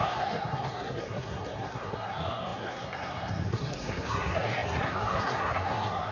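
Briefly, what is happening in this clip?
Volleyballs being struck and hitting the court during play, with players' shouts and crowd voices throughout.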